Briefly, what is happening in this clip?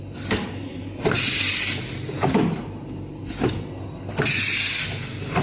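Automatic pouch filling machine running.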